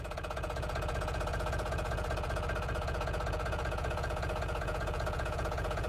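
Yanmar 4T90 four-cylinder diesel engine running steadily, close up, with a fast, even firing rhythm and the clatter of its injection.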